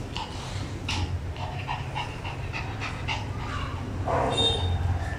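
Small dog panting in quick short breaths as it wrestles a cat, with a brief pitched animal cry about four seconds in.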